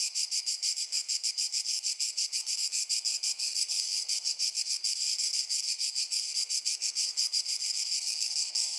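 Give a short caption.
A loud, steady chorus of insects shrilling in a high-pitched, rapidly pulsing drone, typical of a hot summer day.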